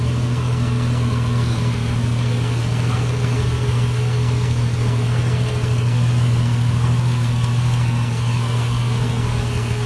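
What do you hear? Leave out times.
A 1966 Plymouth Valiant Signet's engine idling steadily, a low even hum.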